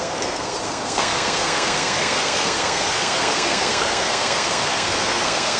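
Stream water rushing steadily, cutting in abruptly about a second in after a quieter stretch of woodland ambience.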